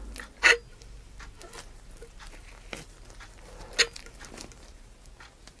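Tools and small metal fork parts handled by gloved hands on a workbench: two sharp clicks, one under half a second in and another about three and a half seconds in, a fainter tap between them, and light rustling throughout.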